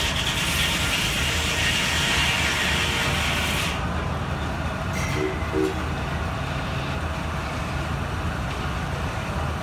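Steam-powered sawmill running: a steady low rhythmic rumble from the machinery throughout, with a loud high hiss that cuts off suddenly about four seconds in.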